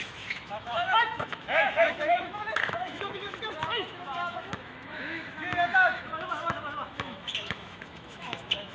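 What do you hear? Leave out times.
Basketball bouncing on a hard court, heard as scattered sharp knocks, with players' voices calling out and shouting during play.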